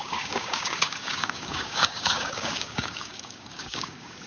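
A hooked coho salmon thrashing and splashing in shallow water as it is brought up onto a gravel bank: a run of irregular splashes and slaps, the sharpest about one and two seconds in.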